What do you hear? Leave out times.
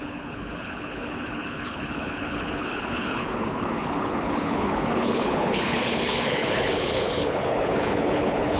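SEPTA Regional Rail Silverliner electric multiple-unit train approaching and running along the platform.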